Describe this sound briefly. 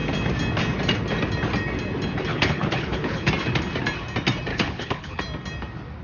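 Railcar wheels clattering over the rail joints as the last cars of a train, ending with a caboose, roll past, with irregular sharp clicks over a steady rumble.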